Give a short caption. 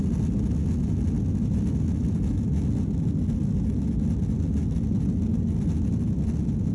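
Boeing 737-900's CFM56-7B turbofans at takeoff thrust, heard inside the cabin during the takeoff roll: a loud, steady low rumble with the noise of the wheels on the runway.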